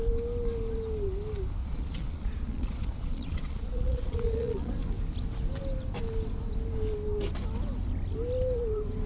Unnamed Road, Louth, UK - grey seals ... donna nook ...
grey seals ... donna nook ... salt marsh where grey seals come to have their pups between oct-dec ... most calls from females and pups ... SASS ... bird calls from ... magpie ... brambling ... pipit ... pied wagtail ... skylark ... starling ... redshank ... curlew ... robin ... linnet ... crow ... wren ... dunnock ... every sort of background noise ... the public and creatures are separated by a fence ...